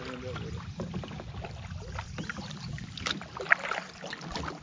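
Kayak paddles dipping and splashing in calm swamp water, with small irregular drips and clicks, and one sharp knock about three and a half seconds in.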